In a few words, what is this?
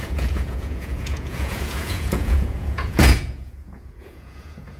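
door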